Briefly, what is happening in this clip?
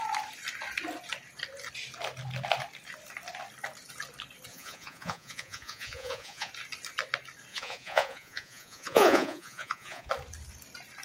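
Guinea pigs chewing and tearing lettuce leaves.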